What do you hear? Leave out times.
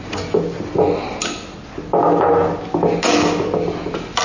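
Hand tools clinking and scraping against a steel drive shaft yoke while working a stuck U-joint loose: irregular metallic clicks and scrapes.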